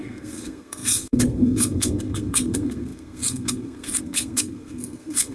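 Metal vegetable peeler scraping the skin off an apple in a quick, uneven run of short strokes, several a second, over a low steady hum.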